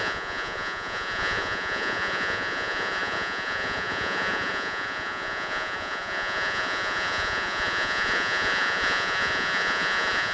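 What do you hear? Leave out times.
Suzuki Let's 4 50cc four-stroke scooter engine running under way, with wind rushing over the microphone.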